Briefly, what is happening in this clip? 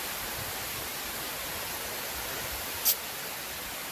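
Fast-flowing river rushing over rocks in whitewater rapids, a steady rushing noise.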